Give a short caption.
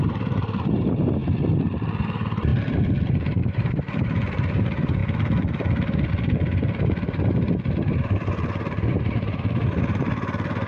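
Boat engine running steadily with a rapid low chugging, the boat under way through floodwater.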